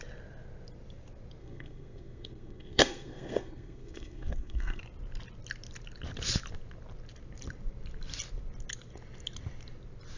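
A person chewing mouthfuls of black bean noodles (jajangmyeon), with scattered short clicks as wooden chopsticks dig through the plastic takeout bowl.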